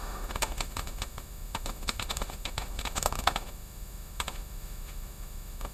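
Typing on a computer keyboard: a quick run of keystrokes for about three seconds, then a few scattered clicks.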